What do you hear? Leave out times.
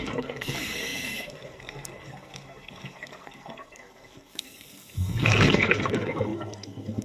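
Scuba diver breathing through a regulator underwater: a hissing inhale.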